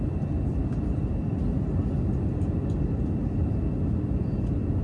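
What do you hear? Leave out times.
Steady low rumble of an Airbus A319's engines and rushing airflow heard from inside the passenger cabin during the descent.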